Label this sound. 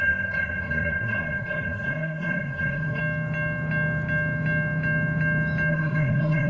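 crossing bell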